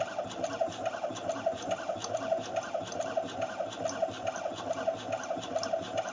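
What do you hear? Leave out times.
Coil-winding machine running, turning a Honda CB250N ignition stator to wind wire onto its small low-speed source coil: a steady motor whine with fast, even ticking.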